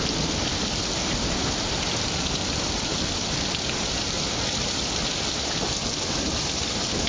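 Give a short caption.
Steady rain hissing down in a thunderstorm, with a low rumble of thunder underneath.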